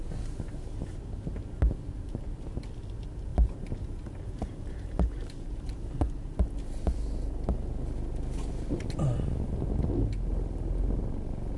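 Low steady rumble of a car's interior while driving slowly, with a handful of sharp, irregularly spaced clicks and knocks, the loudest about one and a half seconds in.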